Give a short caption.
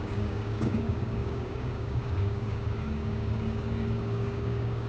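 Fire ladder truck's diesel engine idling with a steady low rumble.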